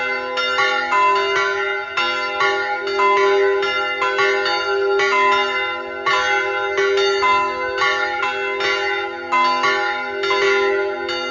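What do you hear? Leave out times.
Three church bells swung together in full peal: a 290 kg bell in c'' and a 130 kg bell in f'', both from the Felczyński foundry.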